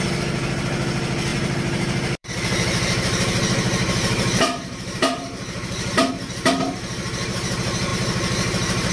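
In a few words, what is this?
truck engine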